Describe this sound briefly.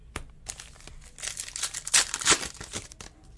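Foil trading-card pack wrappers being torn open and crumpled by hand.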